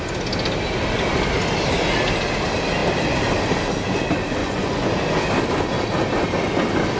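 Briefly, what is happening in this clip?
A train of empty CSX coal hopper cars rolling steadily past, its steel wheels clattering over the rail joints.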